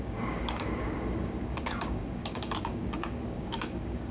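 Computer keyboard keys being typed: about a dozen quick clicks in uneven bursts, starting a little under a second in and stopping shortly before the end.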